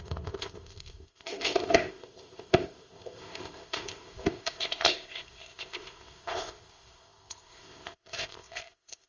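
Metal parts of a Fiorenzato/Sanremo Allground coffee grinder, its burrs and burr carrier, being fitted back into the grinder by hand: a run of irregular clicks, clinks and knocks. It stops abruptly about eight and a half seconds in.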